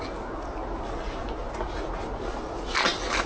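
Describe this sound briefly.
Small handling noises from baiting a hook with dough bait from a jar: a few sharp clicks and taps.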